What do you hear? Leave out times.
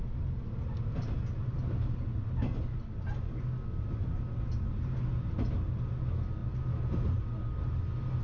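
KiHa 120 single-car diesel railcar running along the line, heard from inside: a steady low diesel engine drone with scattered clicks and knocks from the wheels and the running gear.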